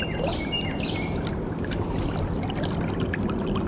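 Flowing creek water trickling and lapping, a steady wash with small scattered ticks and splashes.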